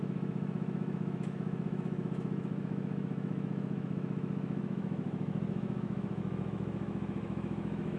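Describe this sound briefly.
Riding lawn mower's engine running steadily.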